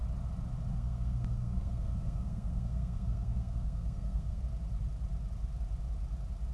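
Steady low rumble with a faint hum above it, and a single faint click about a second in.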